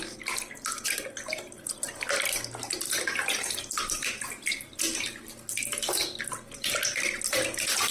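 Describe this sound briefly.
A couple of sharp clicks.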